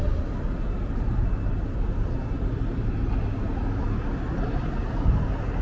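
City street ambience: a steady low rumble of road traffic, mixed with wind buffeting the microphone.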